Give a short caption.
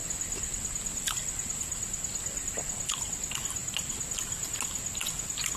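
Close-miked chewing and lip smacking while eating martabak with mung bean filling.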